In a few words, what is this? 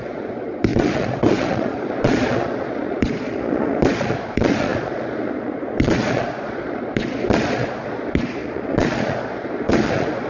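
firework cake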